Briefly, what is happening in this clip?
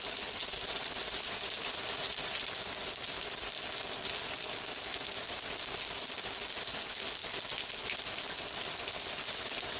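Steady rain sound: a fine crackling hiss of falling drops with many small ticks of individual drops through it.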